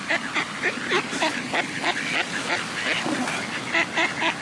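Mallard ducks quacking: a rapid run of short quacks, about three a second, with a brief pause near the end.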